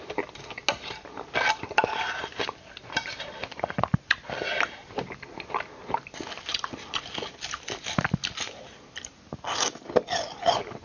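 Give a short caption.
Close-miked eating sounds of dragon fruit: a person biting and chewing, with many irregular sharp clicks and small crunches.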